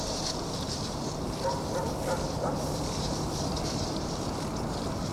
Utena district municipality, Lithuania - ice